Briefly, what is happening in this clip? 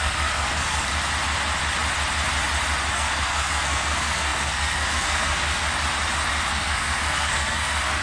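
Steady machinery drone of an industrial liquid-painting line with an overhead conveyor: a strong low hum with a fast pulse under an even hiss, unchanging.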